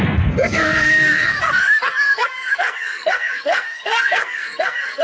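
A loud rush of noise that dies away over about two seconds, overlapped from about half a second in by a long run of rapid laughter, about two to three 'ha' bursts a second.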